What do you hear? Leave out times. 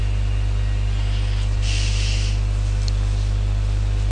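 Steady electrical mains hum: a low buzz with a ladder of overtones, unchanging throughout, with a few faint brief hissy noises over it.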